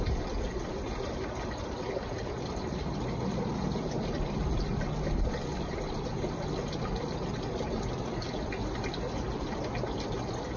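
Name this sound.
noise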